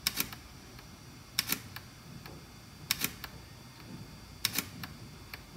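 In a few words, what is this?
camera shutter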